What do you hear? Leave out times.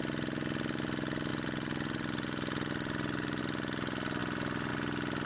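Kubota two-wheel walking tractor's single-cylinder diesel engine running steadily with a knocking chug as it drags a loaded trailer through deep mud.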